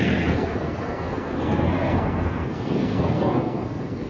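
Road traffic: a truck's engine and tyres passing very close, loudest near the start, with other vehicles moving through the junction.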